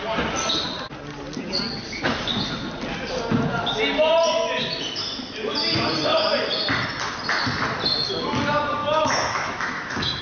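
A basketball being dribbled on a hardwood gym floor, with players and spectators calling out over it in a school gymnasium.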